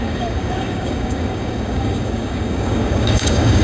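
Steady ballpark crowd murmur, then a single sharp crack of a wooden bat hitting a pitched baseball about three and a half seconds in, with the crowd noise swelling slightly after it.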